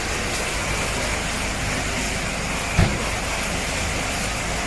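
Steady low rumbling background noise with one dull thump about three seconds in.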